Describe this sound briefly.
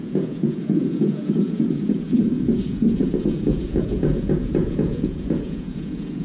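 Pliers clicking and scraping on the metal of a pedestal fan's motor housing, many small irregular clicks over a steady low rumble.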